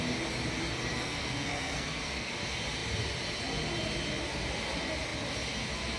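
A steady, even rushing hiss with no distinct events, the kind of constant background noise that ventilation or room air makes.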